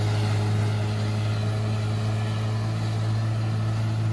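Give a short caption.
John Deere 6930 tractor's six-cylinder diesel engine running steadily under load, driving a Kuhn FC3525DF front-mounted disc mower-conditioner that is cutting tall rye.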